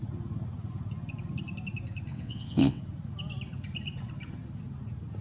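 A bird chirping in quick series of short high notes, with one short knock about two and a half seconds in, over a steady low background hum.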